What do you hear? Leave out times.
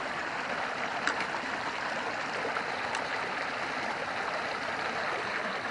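Stream water rushing steadily.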